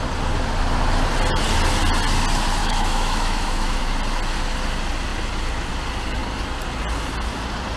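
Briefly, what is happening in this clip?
Road traffic on a city street: a steady hum from a large vehicle's engine.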